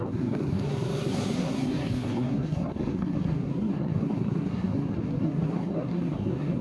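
Motorcycle engine running steadily while the bike is ridden along the road, with wind on the microphone. About a second in, a brief tone rises and falls in pitch over the drone.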